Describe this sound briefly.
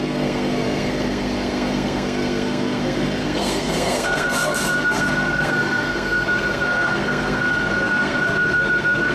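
Electric train running with a continuous rumble.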